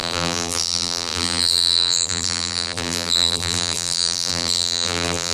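Basketball players' sneakers squeaking on the court in many short, overlapping high squeaks, with the thuds of the ball bouncing.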